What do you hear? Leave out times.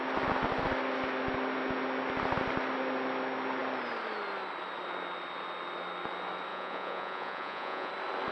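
Electric motor and propeller of a Durafly Tundra RC plane whining steadily in flight, heard from on board, with wind rushing past.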